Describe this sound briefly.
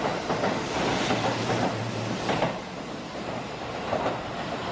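Keihan electric train running through the station, its wheels rumbling with rhythmic clicking.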